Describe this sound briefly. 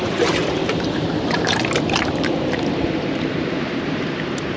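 Shallow lagoon water lapping and trickling against eroded coral rock.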